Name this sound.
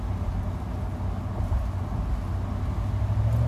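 car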